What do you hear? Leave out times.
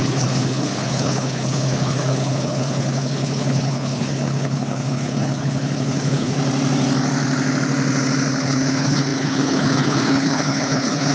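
Aero Commander L-26 twin-engine plane taxiing, its two piston engines and propellers running at low taxi power in a steady drone that grows gradually louder as it comes past.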